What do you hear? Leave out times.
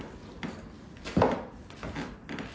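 Handling knocks and rustles.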